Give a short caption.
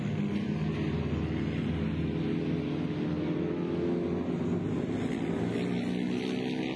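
Rally cars driving past at speed, engines revving up and down through gear changes, with spectators' voices.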